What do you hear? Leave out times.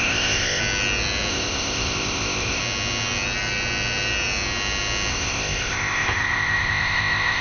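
Corded electric hair clippers running steadily while cutting a design into short hair.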